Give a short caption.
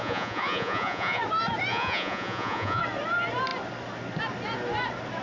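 Several voices talking and calling out over one another, no words clear: spectators and players at a soccer game, with some high-pitched shouts.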